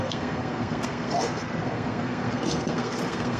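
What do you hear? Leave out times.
Eating sounds: small boiled crabs being cracked and picked apart by hand, with wet chewing and lip smacking. They come as scattered sharp clicks, a few crowded together now and then, over a steady low background hum.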